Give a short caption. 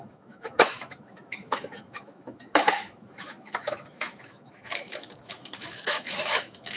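Cardboard trading-card box being opened and its foil-wrapped card packs handled and stacked: a string of brief rustles, crinkles and light taps.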